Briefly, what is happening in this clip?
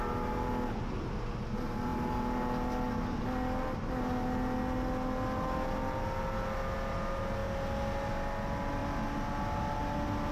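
Spec3 BMW E36 race car's straight-six engine heard from inside the stripped cabin, pulling hard at racing speed.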